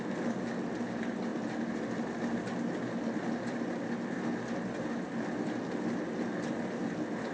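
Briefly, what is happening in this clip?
Hotpoint Aquarius+ FDW70 dishwasher's wash pump running steadily during a wash cycle: a constant motor hum with water spraying and splashing inside the tub from the lower spray arm.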